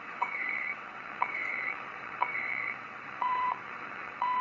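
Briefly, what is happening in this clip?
Shortwave time-signal station CHU Canada on 14.670 MHz, heard through a Realistic DX-302 receiver over steady hiss.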